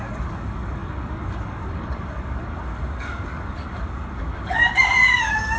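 A rooster crows once, a short crow of a little over a second starting about four and a half seconds in. A brief fainter chicken call comes a moment before, over a steady low rumble.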